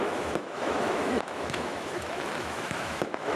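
Fireworks going off: about six sharp bangs, irregularly spaced a half-second to a second apart, over a continuous hiss.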